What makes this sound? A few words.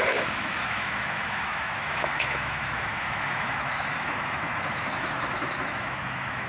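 rustling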